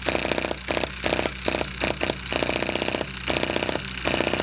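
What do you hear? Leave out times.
Miniature air-cooled hit-and-miss engine (3/8 in bore, 1/2 in stroke, spark ignition, gasoline and two-stroke oil fuel) running fast: a rapid, uneven string of firing pops with frequent short gaps, as its hit-and-miss mechanism lets it coast between firings to hold its speed.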